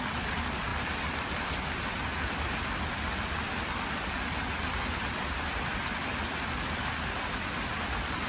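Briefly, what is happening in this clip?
Steady rain falling on garden plants and wet ground, an even hiss with no breaks.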